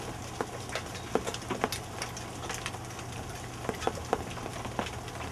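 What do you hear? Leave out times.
Light rain falling after a hailstorm: a steady pattering hiss with scattered sharp ticks of drops and small hailstones landing, over a low steady hum.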